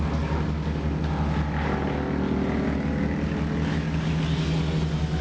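Tree-removal machinery running: a steady, low engine drone, with its pitch shifting up and down in the middle.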